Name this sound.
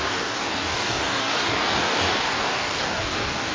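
storm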